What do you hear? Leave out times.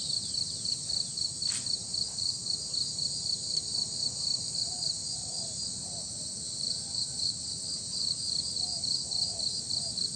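Insects chirring steadily in a fast, high-pitched pulse.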